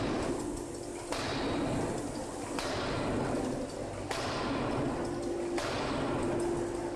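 A C61Y fully hydraulic open die forging hammer striking hot steel in a steady rhythm: five heavy blows about a second and a half apart, each followed by a hiss that dies away, over a steady machine hum.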